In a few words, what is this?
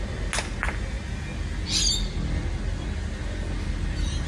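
gateball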